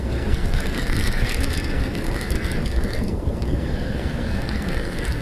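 Fishing reel being cranked to retrieve a lure: a whirring with fine rapid ticks, in two spells with a brief pause about three seconds in.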